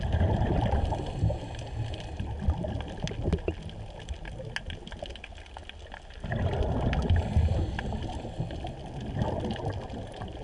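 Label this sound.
underwater bubbles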